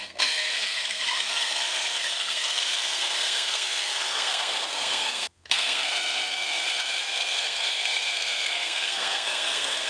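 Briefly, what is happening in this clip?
Corded electric drill with a long quarter-inch bit boring a deep hole into a block of ash wood, running loud and steady under load.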